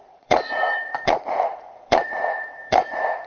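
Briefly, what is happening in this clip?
Semi-automatic pistol fired in quick strings of two to several shots, with short pauses between strings, each shot ringing out briefly.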